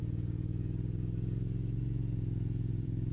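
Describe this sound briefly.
Side-by-side UTV engine idling steadily, with a few sharp clicks.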